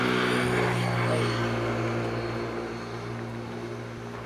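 A steady engine hum at a constant pitch, growing louder over the first second or two and then slowly fading.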